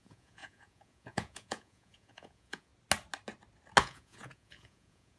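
A plastic DVD case being handled and opened: scattered light taps and clicks, with two sharper snaps about two and a half and three and a half seconds in.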